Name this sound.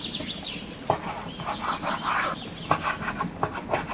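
rubbing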